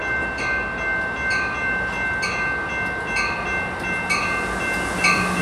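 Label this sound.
train horn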